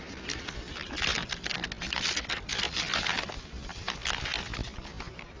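Paper rustling and crinkling in irregular small crackles, as a folded document is unfolded and handled, for about four seconds.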